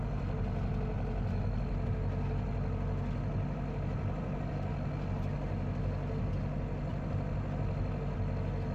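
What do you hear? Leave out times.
Tractor engine running steadily under load, pulling a meadow harrow across grassland.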